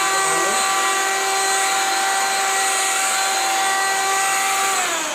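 Kyuho K-282 electric hand planer (580 W, rated 16,500 rpm) running free with no wood, a steady high whine. About four and a half seconds in it is switched off and winds down, the whine falling in pitch and fading as the cutter drum slows.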